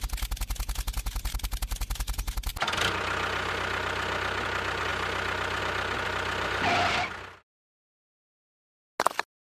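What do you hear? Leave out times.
A small trowel blade scraping lines into sand.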